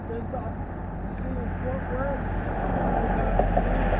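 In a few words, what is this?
car engine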